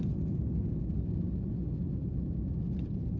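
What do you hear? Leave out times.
Cabin noise of an Airbus A330-200 at takeoff thrust, heard from a window seat behind the wing: a steady low rumble of the engines through the takeoff roll and lift-off.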